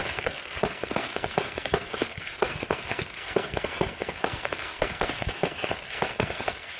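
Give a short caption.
Hot Fireworks 'Perfect Storm' 50-shot firework cake firing.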